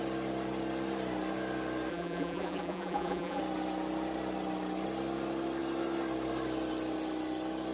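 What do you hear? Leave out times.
Mustang 310 skid steer's engine running steadily at working speed, its pitch dipping and recovering a few times as it pushes snow with the loader.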